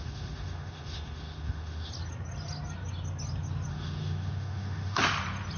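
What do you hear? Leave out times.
Sharp striking blows at the base of a tree being felled, with no saw running.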